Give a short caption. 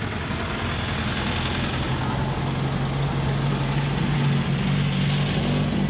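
Vintage cars passing one after another, led by Volkswagen Beetles with their air-cooled flat-four engines running by. Later a single sharp click.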